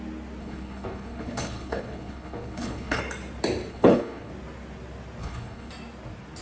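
Bottles clinking and knocking together as they are taken out of and moved about in a kitchen cabinet: a run of separate clinks and knocks, the loudest about three and a half seconds in.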